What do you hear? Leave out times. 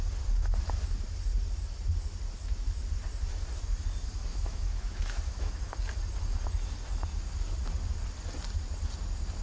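Outdoor ambience: a steady low rumble with a constant high insect drone over it, and a few soft footsteps in grass.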